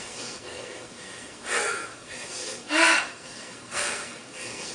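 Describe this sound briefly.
A woman breathing hard from exertion during crunches.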